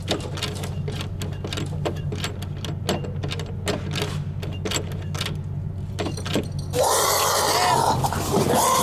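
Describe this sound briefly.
A steady low drone with scattered sharp crackling clicks.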